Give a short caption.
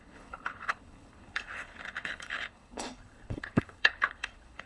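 Plastic clicks, taps and stretches of scraping as a flat metal pry tool works at the small plastic retention latches on the WD My Cloud Home's black plastic drive frame, with a few sharper snaps.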